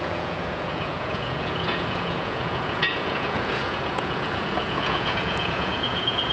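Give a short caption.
Heavy diesel truck engine running as the truck rolls in at low speed.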